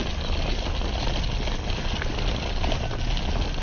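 Stroller being pushed along an asphalt path: a steady low rumble from its wheels rolling over the pavement.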